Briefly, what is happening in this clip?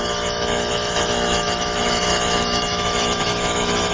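Gibson air-conditioner condensing unit's compressor running with a steady hum. The condenser fan is still stopped, held off by the fan cycling switch.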